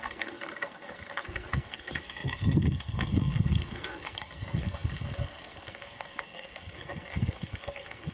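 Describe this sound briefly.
Gasoline glugging out of a plastic gas can into the sawmill engine's fuel tank, coming in uneven spells of gulps, over a faint steady hum.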